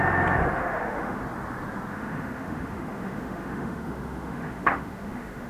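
BMW K1600 GT's inline-six running with a steady whine, cut off about half a second in and winding down. A single sharp click follows near the end.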